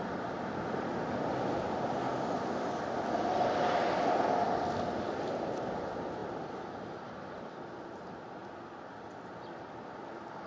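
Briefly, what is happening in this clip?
Street traffic: a steady wash of cars on the road.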